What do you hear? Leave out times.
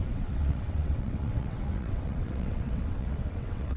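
Low, uneven rumble from a large freighter's engines and propeller wash as it turns at close range, mixed with wind on the microphone.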